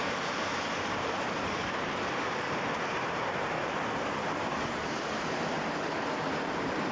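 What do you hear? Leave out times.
Steady, loud rushing noise of street traffic and wind on the microphone of a camera riding along on a bicycle, cutting out for an instant a few times.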